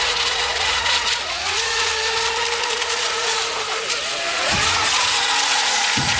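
Several electric RC racing boats running together, their motors whining at different pitches that rise and fall as the boats pass and turn. Two low thuds come near the end.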